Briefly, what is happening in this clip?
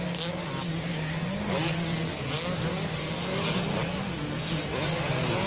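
Several motocross dirt bikes racing around a dirt track, their engines revving up and falling off again and again as riders accelerate, shift and jump, with several bikes heard at once.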